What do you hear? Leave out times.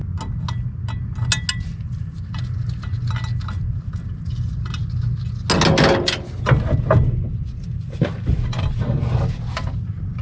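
Metal tools and car parts clinking and clattering in short, irregular knocks as an engine bay is stripped by hand, over a steady low rumble.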